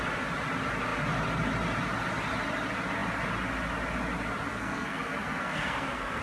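Steady low hum and faint hiss of room background noise, with no distinct event.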